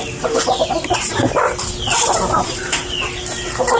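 A flock of domestic chickens clucking while they peck at scattered feed: a run of short, separate clucks and calls, some of them dropping in pitch.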